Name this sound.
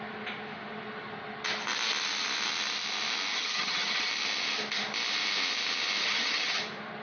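welder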